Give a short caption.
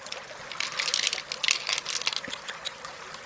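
River water running and trickling steadily, with scattered small splashes and clicks.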